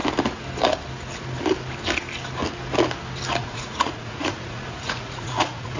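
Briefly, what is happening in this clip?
Hard clear ice being bitten and crunched between the teeth: a dense, irregular run of sharp cracks and crunches, with ice clinking against a glass mug. A steady low hum lies underneath.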